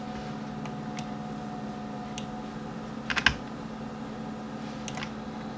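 Scattered clicks of a computer mouse and keyboard, with the loudest cluster of several quick clicks and a soft thump about three seconds in, over a steady low hum.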